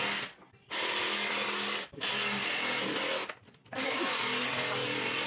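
Cordless jigsaw cutting through a sheet of plasterboard, its motor and blade buzzing steadily in four stretches broken by short pauses.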